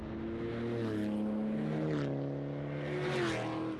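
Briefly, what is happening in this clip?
A string of sports cars driving past one after another, engines accelerating and revving, with pitch changing as each car passes and shifts.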